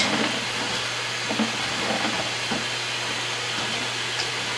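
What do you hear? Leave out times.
Sewer inspection camera being pushed along a sewer pipe: a steady hiss and low electrical hum.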